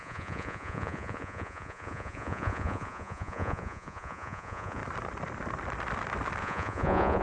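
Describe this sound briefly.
Road and wind noise of a moving vehicle, with wind hitting the microphone as a steady noisy rush.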